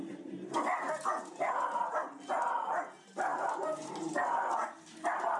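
Dachshunds barking repeatedly at a stuffed toy dog, about seven loud barks in a row beginning about half a second in.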